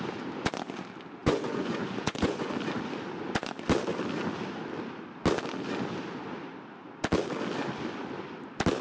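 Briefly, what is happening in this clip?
A 25-shot 1.3G Thunder King repeater cake firing.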